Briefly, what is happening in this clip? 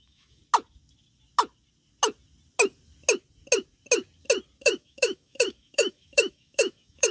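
Watercock (keb-keb) calling: a series of short, sharp notes, each dropping quickly in pitch.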